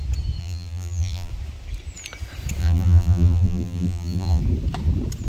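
Harnessed Friesian horses standing on brick paving, with now and then a hoof shifting and harness clinking, over a low, uneven rumble that grows louder about three seconds in. Short high chirps sound several times above it.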